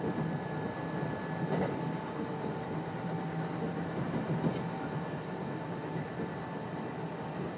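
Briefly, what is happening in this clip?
Kintetsu 1259 series electric train (Hitachi GTO-VVVF) running between stations, heard from on board: a steady rumble of wheels and running gear with faint, level motor tones and a few light clacks from rail joints.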